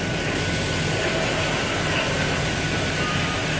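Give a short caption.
Steady drone of the SUZ 500 track renewal train's engines and machinery, a low hum with a few fixed tones.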